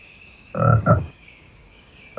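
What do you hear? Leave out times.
A frog croaking with a deep, low call.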